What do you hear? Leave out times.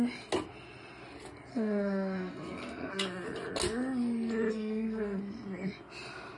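Sharp plastic clicks and rustling as a die-cast model car is worked loose from its clear plastic display case.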